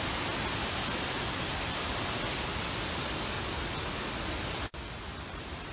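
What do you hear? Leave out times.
Steady rushing of flowing water, like a mountain stream or waterfall.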